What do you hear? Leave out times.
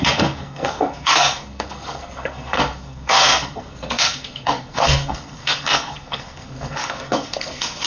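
Plastic shrink wrap crinkling and tearing as it is cut and pulled off an Upper Deck The Cup hockey card tin, mixed with many short sharp clicks and knocks as the tin is handled and opened and its inner box lifted out.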